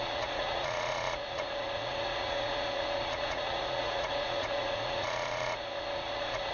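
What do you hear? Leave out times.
Emulated floppy disk drive of a TRS-80 Model I booting and reading its DOS disk: a steady motor hum with a strong tone.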